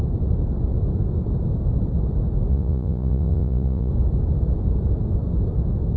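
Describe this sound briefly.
Sci-fi spaceship cockpit ambience: a steady, deep rumbling hum like brown noise, with a few faint thin high tones held above it.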